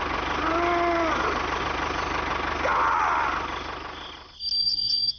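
Tractor engine running steadily, fading out near the end, with two short pitched calls over it about half a second in and halfway through. A brief high ringing tone follows just before the end.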